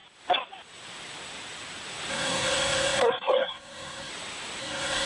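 Rugby forwards' short shouts during a lineout and maul: one about half a second in, then two quick ones just after three seconds, over a steady hiss.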